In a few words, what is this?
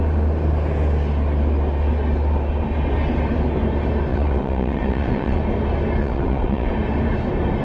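train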